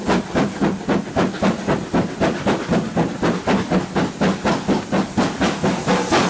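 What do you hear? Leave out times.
Exhaust beats of BR Standard Class 7 'Britannia' Pacific 70013, a two-cylinder steam locomotive, working a train: a fast, even rhythm of chuffs.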